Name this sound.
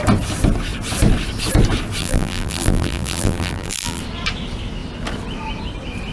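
dog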